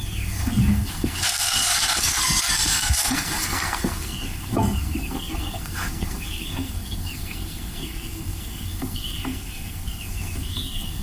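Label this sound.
bird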